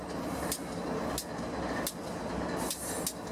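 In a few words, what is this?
train wheels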